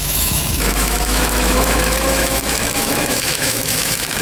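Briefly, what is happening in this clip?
Stick-welding arc crackling steadily as a 6010 electrode lays a root pass on a steel pipe joint, the sound changing at several cuts.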